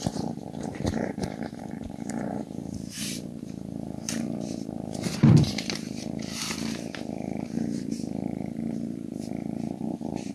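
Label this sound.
cat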